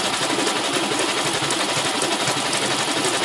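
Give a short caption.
CNY computerized embroidery machine stitching out a design.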